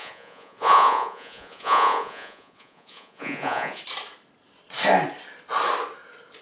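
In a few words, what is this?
breathing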